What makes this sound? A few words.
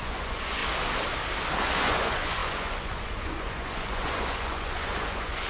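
waves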